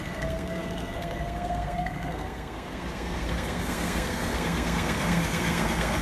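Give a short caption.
Electric multiple-unit trains at a station platform.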